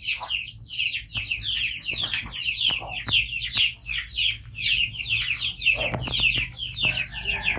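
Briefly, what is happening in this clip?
Baby chicks peeping without pause.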